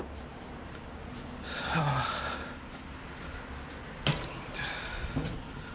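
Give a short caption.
Scrap items from a hard-rubbish pile being handled.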